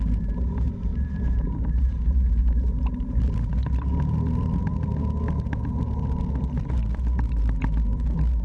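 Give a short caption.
Can-Am Outlander 650 ATV's V-twin engine running under way over gravel.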